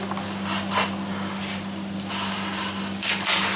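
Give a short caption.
Hydraulic elevator car running with a steady hum from its pump motor.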